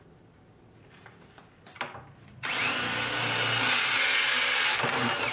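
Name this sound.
hole saw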